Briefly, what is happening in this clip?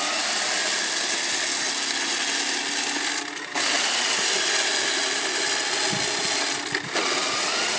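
Minibatt battery-powered hand combine running as it threshes heads of malting barley.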